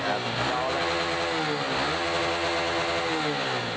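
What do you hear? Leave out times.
Honda CBR150R's single-cylinder engine revved with the throttle.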